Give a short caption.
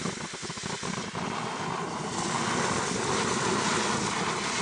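Ground fountain firework (Röder/Lesli 'Mythos' fountain) burning with a steady rushing hiss as it sprays sparks.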